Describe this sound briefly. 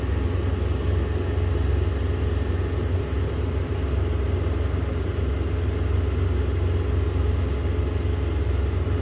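Kubota ER470 combine harvester's diesel engine and threshing machinery running steadily as it cuts rice: a loud, even low drone with a constant hum over it.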